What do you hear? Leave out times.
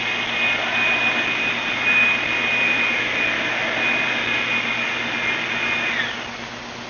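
A motorised machine running with a steady high whine over a rushing noise.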